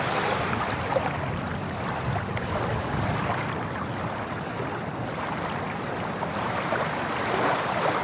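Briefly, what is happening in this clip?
Soft ocean waves breaking and washing up a beach.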